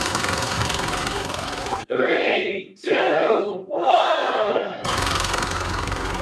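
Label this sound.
truck engine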